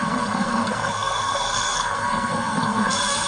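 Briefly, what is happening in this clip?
Scuba diver breathing through a regulator underwater.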